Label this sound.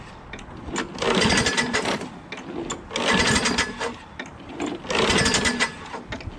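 lawnmower engine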